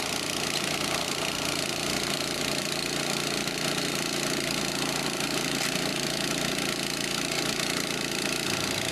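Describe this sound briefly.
Small gasoline engine of a walk-behind drip-irrigation trencher running hard while its carbide blade cuts a trench through turf.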